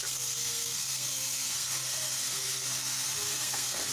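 Ground onion paste sizzling in hot oil in a kadai, a loud, steady hiss as the wet paste hits the oil.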